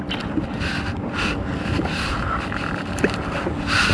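Wind on the microphone and water noise around a small fishing boat at rest on calm sea, with a few light knocks and a louder bump about four seconds in.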